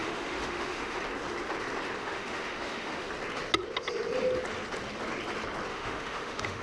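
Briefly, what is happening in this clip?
Audience applauding.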